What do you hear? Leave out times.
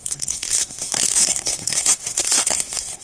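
Foil wrapper of a 2015 Prestige football card pack being torn open.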